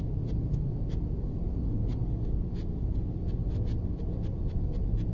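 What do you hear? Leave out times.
Grey coloured pencil scratching over drawing paper in runs of quick, short strokes with short pauses between, as feathers are shaded. A faint, steady low hum lies underneath.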